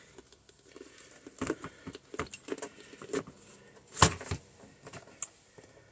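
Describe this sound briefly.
Handling clatter of a plastic multimeter and its test leads being reattached: scattered light clicks and knocks.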